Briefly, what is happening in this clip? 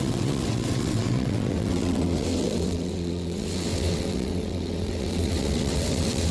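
A touch-free automatic car wash heard from inside the car's cabin. The pumps and gantry motors hum steadily, starting suddenly at the outset.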